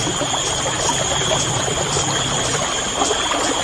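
Flowing river water making a steady rushing noise, with a steady high-pitched drone over it.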